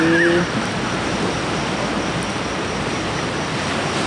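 Steady seaside background noise of gentle surf washing on the shore.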